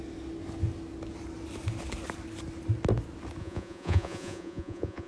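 A few soft thumps and one sharper knock about two and a half seconds in, over a faint steady hum.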